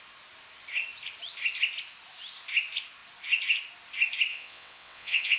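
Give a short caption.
Forest birds calling.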